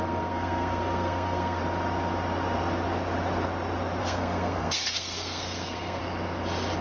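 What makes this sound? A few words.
diesel locomotive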